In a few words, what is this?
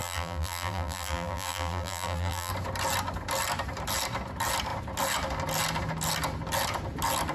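ratchet wrench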